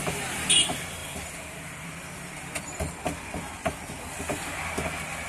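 Steady street-traffic rumble, with irregular clacks and knocks as a rolling pin works bhatura dough on a steel counter, and one brief loud sharp noise about half a second in.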